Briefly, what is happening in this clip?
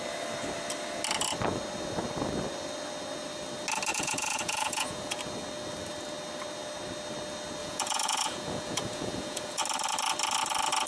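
Several short bursts of rapid mechanical clicking.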